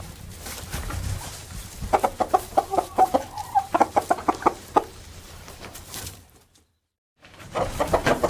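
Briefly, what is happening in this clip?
Roosters clucking and squawking in quick pulsed bursts, with sharp knocks between the calls.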